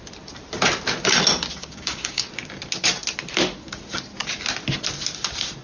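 Paper and washi tape being handled, then a plastic card rubbed along the tape to press it down onto the paper: irregular short scrapes, rustles and taps.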